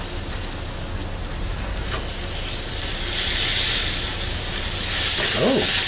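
Swordfish steak sizzling on the hot grate of a Weber Jumbo Joe charcoal grill as it is turned over with a spatula; the hiss grows louder in the second half once the raw side meets the grate.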